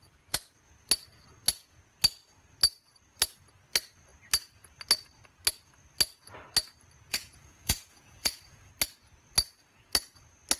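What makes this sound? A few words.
hammer and chisel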